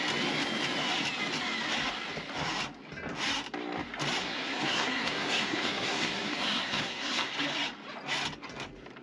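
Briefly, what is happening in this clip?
Electric drain snake running, its motor and spinning cable making a loud, steady noise with a whine that rises and falls, while it works a grease clog out of a kitchen sink drain line.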